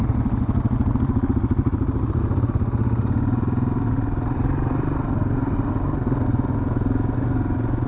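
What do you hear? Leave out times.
Dual-sport motorcycle engine running at low speed on a rough dirt trail, heard close up from the bike itself. Its low note rises and falls with the throttle.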